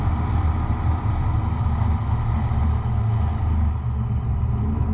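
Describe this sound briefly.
McLaren MP4-12C's twin-turbo V8 running hard at speed on track, heard from inside the cabin over a heavy, steady low rumble.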